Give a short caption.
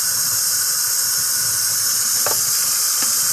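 Kitchen tap running steadily, water pouring over soaked pinto beans in a mesh strainer and into the sink as they are rinsed.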